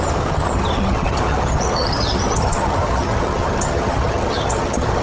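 Outdoor ambience: a steady background hiss with small birds chirping faintly now and then, busiest about two seconds in.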